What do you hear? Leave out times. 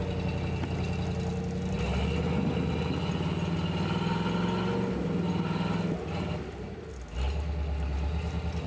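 Rock-crawler buggy's engine revving hard as it climbs rocky ledges, its wheels spinning and throwing dust.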